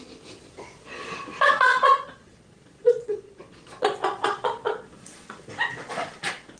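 Women giggling in short bursts, three or four bouts with pauses between.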